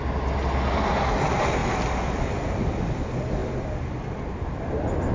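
A box truck drives past on the adjacent road: its engine hum and tyre noise swell to a peak about one and a half seconds in, then fade into steady road noise.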